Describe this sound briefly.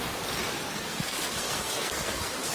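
Wind-whipped waves washing against a rocky shore, a steady rushing hiss that swells slightly now and then, with wind blowing.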